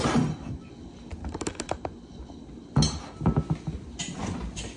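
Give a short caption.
Kitchen handling noises: scattered knocks and clatter as a glass baking dish and other items are moved about on a countertop.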